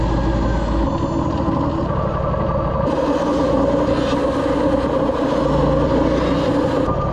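Wood-Mizer LT40 portable band sawmill running steadily while a pine log is loaded and sawn, its engine drone changing abruptly a few times.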